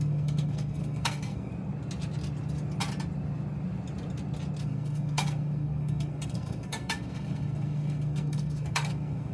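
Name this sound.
washing machine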